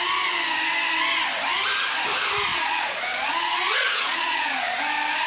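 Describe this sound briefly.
FPV micro quadcopter's motors and propellers whining, flown on broken propellers. The pitch rises and falls constantly with the throttle.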